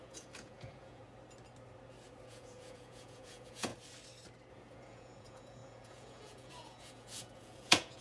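A kitchen knife slicing a whole onion into rings on a paper plate: soft cutting sounds, with two sharp knocks of the blade coming down through the onion, about three and a half seconds in and about seven and a half seconds in, the second the louder.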